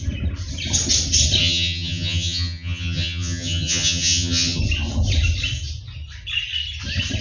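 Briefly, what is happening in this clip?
Budgerigars chirping in a near-continuous high chatter, broken by a few short pauses, over a low rumble.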